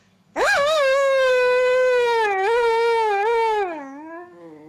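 A whippet howling: one long howl that swoops up about half a second in, holds a wavering pitch, then slides down and fades near the end.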